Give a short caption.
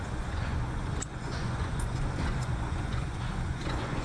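Steady low engine hum, with scattered small clicks from shellfish shells being handled and eaten.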